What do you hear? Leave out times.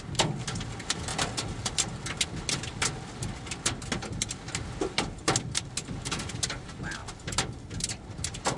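Heavy rain hitting the windshield and roof of a moving car, a dense patter of sharp ticks over the steady low hum of tyres on the wet road.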